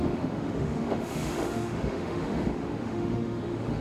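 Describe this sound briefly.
Electric multiple unit train running slowly through the station, with a heavy rumble, a pulsing low hum and short high-pitched wheel squeals.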